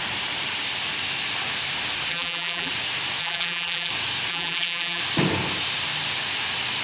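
A steady, even hiss throughout, with one dull thump about five and a half seconds in.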